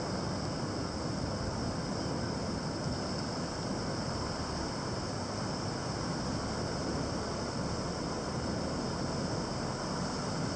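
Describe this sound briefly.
Heavy typhoon swell breaking over a harbour breakwater and against lava rocks.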